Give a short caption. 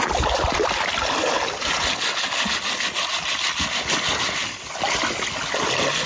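Water sloshing and splashing in uneven surges as a wire-mesh basket of small fish is swished back and forth in shallow water, rinsing the scales off the fish.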